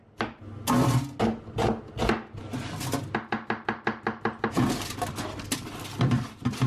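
A kitchen knife chopping bell pepper and zucchini on a plastic cutting board, in quick, even strokes of about five a second. Near the end the slices are scraped off the board into a foil-lined baking tray.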